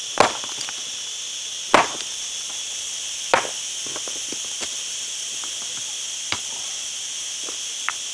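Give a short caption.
A long-handled hoe striking hard earth.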